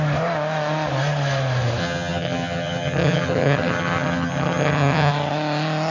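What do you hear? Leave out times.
Historic rally car engines at full throttle on a tarmac stage, the revs climbing and dropping again and again through gear changes and braking.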